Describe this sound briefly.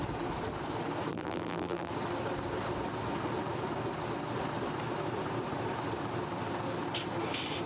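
Diesel engine of a 153 hp Walker rail motor power unit running steadily, its note wavering slightly up and down.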